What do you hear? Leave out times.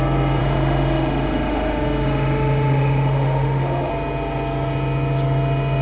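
Steady hum of a hydraulic CNC press brake's electric pump motor running at idle, several steady tones held at an even level.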